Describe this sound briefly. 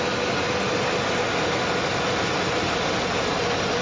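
Chevy Silverado's Vortec V8 started.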